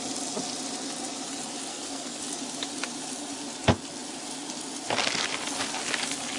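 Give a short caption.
Hamburger patties frying in a pan on a two-burner camp stove, a steady sizzle.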